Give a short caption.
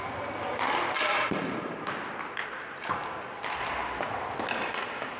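Hockey skates scraping on the ice, with sharp clacks of sticks and pucks and pucks striking the net and boards, several times over.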